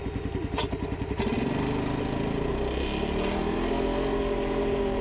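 Polaris off-road vehicle engine running at low speed with a rhythmic pulsing. About one and a half seconds in it picks up revs and runs smoothly and steadily under way.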